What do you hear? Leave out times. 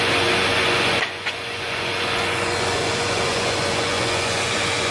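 Numatic Henry International vacuum cleaner running steadily with a constant hum.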